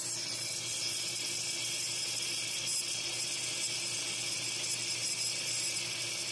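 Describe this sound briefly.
CNC wire EDM (electrical discharge wire-cutting) machine cutting metal, with spark erosion at the wire and coolant spraying over the workpiece.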